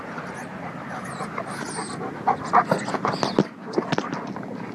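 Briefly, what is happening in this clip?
Irish Setter panting close by after a run, a run of short breaths.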